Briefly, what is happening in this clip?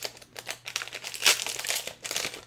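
Foil Pokémon booster pack wrapper crinkling and tearing as it is opened by hand.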